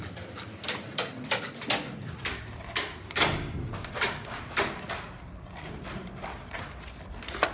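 Irregular sharp clacks and knocks, about two a second, thinning out after about five seconds, as a stainless steel wire cable is pulled off its spool and run along the trailer's wooden floor and metal E-track.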